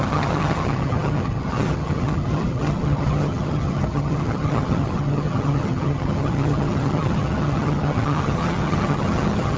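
Steady rush of wind on the microphone and tyre noise from an e-bike riding along a road at moderate speed, with a faint steady whine running underneath.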